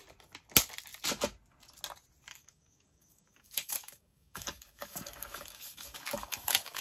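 Packing tape pulled off its roll and pressed down onto a paper hinge, with crinkling of the plastic sheet underneath. A few small taps and clicks come first, then a longer stretch of rasping and crinkling in the second half, with a low thump near the end.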